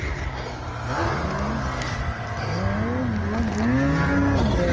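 Snowmobile engine revving up and down repeatedly, getting louder toward the end.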